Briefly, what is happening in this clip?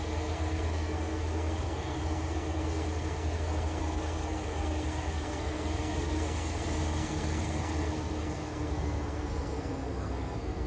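Diesel locomotive with a Caterpillar engine running under power as the train pulls out.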